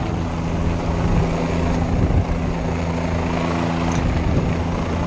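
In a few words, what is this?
helicopter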